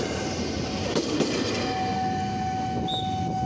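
Tokyo Metro 6000 series electric commuter train passing close by, its wheels rumbling and knocking over the rail joints. A steady high tone joins about halfway through.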